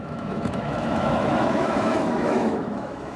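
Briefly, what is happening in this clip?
Highway traffic passing close by.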